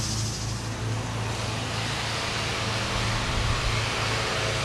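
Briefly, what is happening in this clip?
Distant lawn mowers running: a steady low engine drone with a slight pulse.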